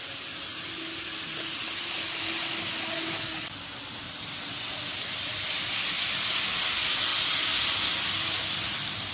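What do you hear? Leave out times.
N-gauge model trains running on a layout: a steady hissing whir of small wheels on track and little motors, with a faint motor hum underneath. It gets louder and quieter as trains pass the microphone, with sudden jumps in level at a few points.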